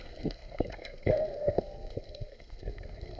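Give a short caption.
Muffled underwater noise heard through a camera's waterproof housing: a dull rush of water that swells and fades a few times, with many scattered sharp clicks.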